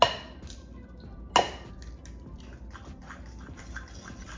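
Two eggs cracked against the rim of a stainless-steel mixing bowl: two sharp, ringing knocks about a second and a half apart. After that, a fork stirs them into wet ricotta with quick soft scraping and small clicks against the bowl.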